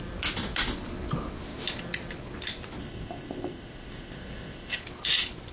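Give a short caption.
Irregular sharp metallic clicks and clinks, a few at a time with pauses between, from a socket wrench and extension working on the aluminium case of a Rotax V800 four-stroke engine.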